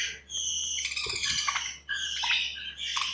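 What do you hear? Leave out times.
A flock of budgerigars chattering with dense, overlapping chirps and warbles as they feed.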